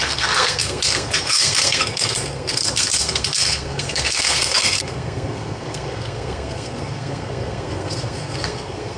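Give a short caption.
A wooden spatula taps and scrapes in a saucepan over a steady hum.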